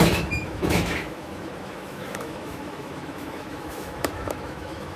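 Wooden wardrobe door knocking twice, under a second apart, as it is swung and pushed against the frame. A single light click follows a few seconds later.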